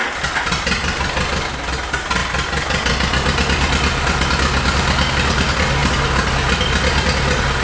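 1942 Silver King Model 41 tractor engine running at idle with an even firing beat, its magneto timing just retarded a little. It cuts in suddenly at full level and runs a little louder from about two and a half seconds in.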